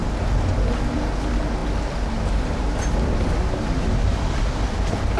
from/behind window, Mladinska, Maribor, Slovenia - light rain, pouring sounds of radio and nearby gym
25 April 2014, ~21:00